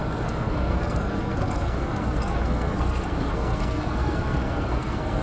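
Steady low rumble and hiss of a small fishing boat at sea: the boat's engine running, with wind and water noise.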